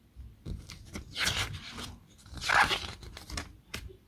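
Paper rustling and crinkling as a page of a softcover picture book is turned by hand: several short, separate rustles, the loudest about three seconds in.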